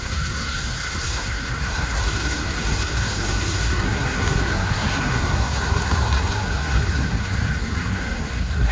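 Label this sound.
rooster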